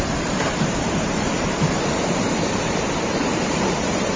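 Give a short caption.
Whitewater rushing through the concrete channel of an artificial slalom canoe course, a steady, unbroken churning rush of water.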